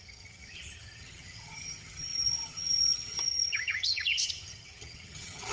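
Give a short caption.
Small birds chirping in short bursts of quick falling calls, with a thin high whistle between them.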